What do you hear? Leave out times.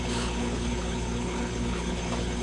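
Steady electrical mains hum, a low tone with a stack of even overtones over faint hiss, from powered-up vacuum-tube test gear and the TV chassis on the bench.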